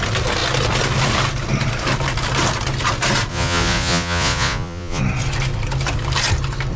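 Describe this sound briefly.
Aluminium foil crinkling and rustling as it is torn open from around smoked pork, loud at times and quieter in between.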